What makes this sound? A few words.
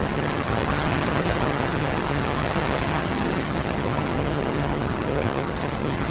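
waves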